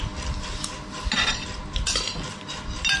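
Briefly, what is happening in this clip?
Spoons clicking and scraping against plates and a metal tray during a meal.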